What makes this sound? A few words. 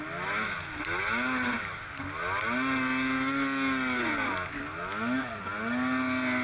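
snowmobile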